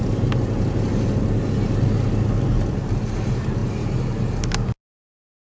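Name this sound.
car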